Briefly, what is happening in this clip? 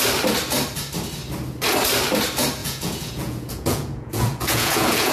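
A gold-foil-wrapped hoop tumbling down stone stairs, a run of thumps and rattling clatter, in three similar bursts.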